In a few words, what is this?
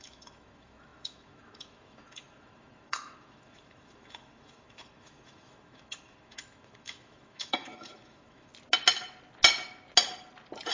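spoon on plate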